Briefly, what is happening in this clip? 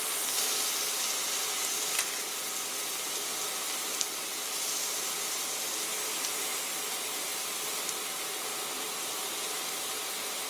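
T-bone steak sizzling in a cast iron grill pan, a steady hiss with a few small pops.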